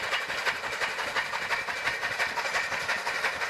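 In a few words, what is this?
steam locomotive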